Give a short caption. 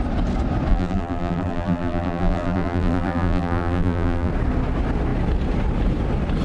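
A Class 47 diesel locomotive, 47376, passes with its Sulzer twelve-cylinder engine running as it hauls a passenger train. Its coaches follow, rolling by with a continuous rumble and repeated clicking of wheels over rail joints.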